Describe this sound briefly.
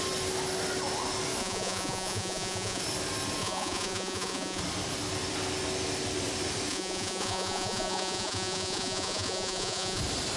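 Bacci Master-Win 5-axis CNC machining centre cutting solid wood.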